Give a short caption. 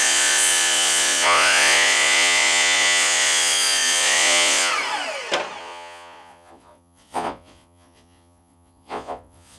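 Mitre saw running in several bursts, cutting slots into wood.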